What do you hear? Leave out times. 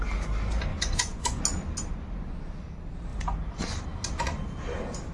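A 5 mm Allen key working a bolt on a motorcycle's front fork, making a string of light, irregular metallic clicks and ticks over a steady low rumble.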